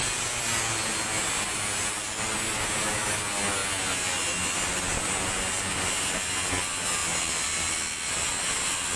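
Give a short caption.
Electric angle grinder with a cutting disc cutting through a steel T-bar beam: a steady, high-pitched grinding screech.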